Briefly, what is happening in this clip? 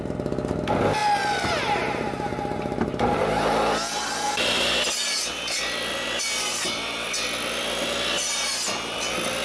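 Ryobi sliding miter saw cutting firewood-sized branches.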